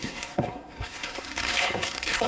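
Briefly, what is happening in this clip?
Styrofoam packing blocks lifted off a metal machine and tossed aside: irregular rubbing with several sharp knocks.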